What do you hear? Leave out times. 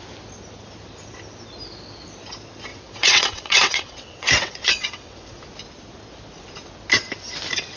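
Metal parts of a stainless steel wood-gas camping stove clinking and clanking as they are handled and fitted together, in scattered knocks, some ringing briefly.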